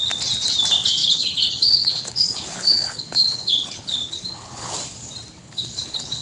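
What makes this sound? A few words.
birds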